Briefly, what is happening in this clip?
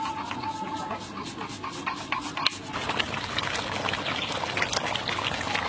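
Cooking sounds from a pot of braising mutton curry: liquid being stirred, with many small clicks and scrapes.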